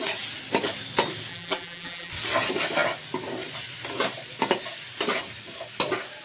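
Sliced green bell peppers sizzling in hot oil in a wok, with a steady hiss, while a spatula stirs them and scrapes and knocks against the pan in irregular strokes, about one every half second.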